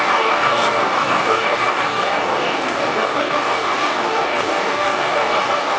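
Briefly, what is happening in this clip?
Sharp 21 x 120 geared-head engine lathe running under power with the carriage feeding: a steady mechanical drone with several constant gear tones and an even, rhythmic pulse.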